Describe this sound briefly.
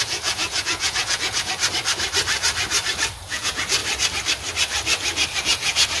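Hand saw cutting through a log in quick, even back-and-forth strokes.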